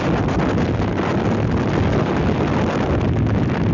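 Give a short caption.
Heavy wind buffeting the microphone of a cruiser motorcycle at highway speed, with the motorcycle engines running steadily underneath.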